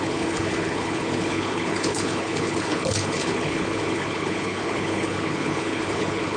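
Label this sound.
room tone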